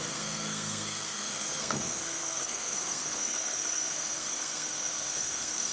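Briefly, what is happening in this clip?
Cordless drill running steadily with a high whine as it bores a starting hole through thin-wall aluminum square tubing.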